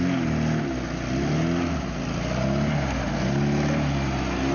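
Car engine revving hard, its pitch climbing and dropping again and again about once a second as the throttle is worked on a rough off-road stretch.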